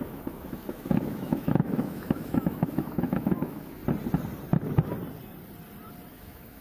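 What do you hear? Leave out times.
Aerial firework shells bursting in rapid volleys of dull bangs, heard from over a kilometre away.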